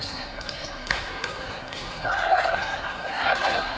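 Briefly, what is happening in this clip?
Girls' voices in an echoing gymnasium.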